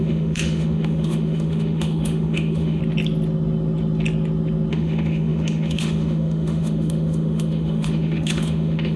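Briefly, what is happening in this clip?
Close-up mouth sounds of someone eating chicken wings: chewing and biting, with many short irregular clicks and crunches, over a steady low hum.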